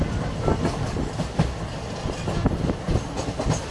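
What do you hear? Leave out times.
Passenger train running at speed, heard from the coach doorway: steady rumble of wheels on rails and rushing air, with rail-joint clicks.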